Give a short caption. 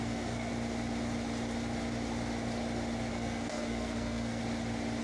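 Zucchini, onion and salt pork frying in a pan, a soft steady sizzle under a constant motor hum.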